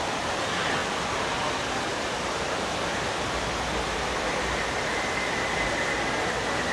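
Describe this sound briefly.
Steady rush of falling water from a waterfall.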